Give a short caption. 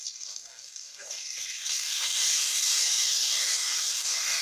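Pieces of rib meat sizzling in hot oil in a frying pan, with occasional clicks of stirring.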